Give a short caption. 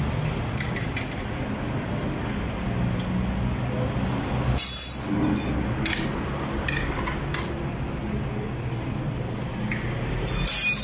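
Urban street ambience.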